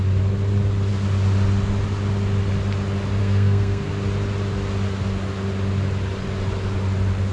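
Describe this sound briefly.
A boat engine drones steadily offshore.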